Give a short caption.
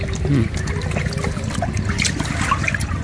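Live fish thrashing and splashing in a shallow tarp-lined tank of water.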